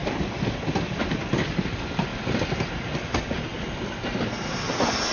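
Model freight cars rolling along the track, their wheels clicking irregularly over the rail joints with a low rumble underneath. About four and a half seconds in, a steady hiss comes in.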